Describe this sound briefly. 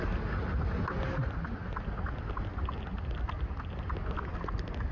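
Wind rumbling on the microphone outdoors on a sandy beach.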